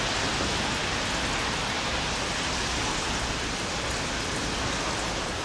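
Steady hiss of light rain falling, with a low rumble underneath.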